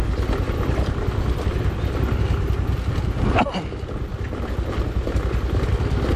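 Motor scooter ridden over a rough, rocky off-road track: a loud, uneven low rumble of engine and road noise that dips briefly about three and a half seconds in.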